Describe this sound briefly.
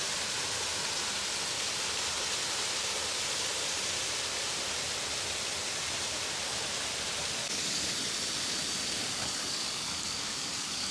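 Waterfall: a steady, even rush of falling water.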